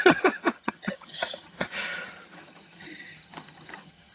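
A short burst of laughter, quick strokes falling in pitch, then scattered sharp plastic clicks and taps as an RC car's body and body clips are handled.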